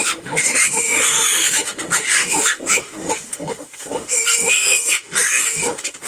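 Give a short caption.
Yorkshire piglets squealing and grunting continuously while they suckle at the sow, many high-pitched squeals overlapping.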